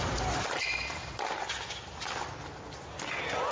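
Tennis balls struck by rackets during a rally: about four sharp hits roughly a second apart, over the low background of the crowd.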